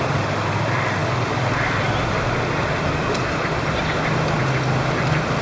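Steady outdoor noise of flowing river water and traffic hum, with a few faint duck quacks.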